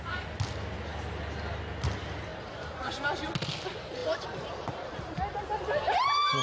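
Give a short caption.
Sharp slaps of hands striking a beach volleyball during a rally.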